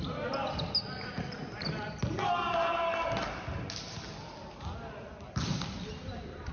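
Indoor volleyball in a gym: a few sharp thumps of the ball being hit and landing, shoe squeaks on the hardwood floor, and players calling out, with one loud shout about two and a half seconds in, all echoing in the large hall.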